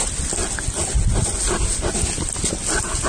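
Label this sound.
dog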